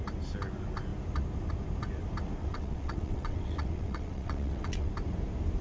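Steady low road and engine rumble inside a moving truck's cab, with a regular ticking about four times a second.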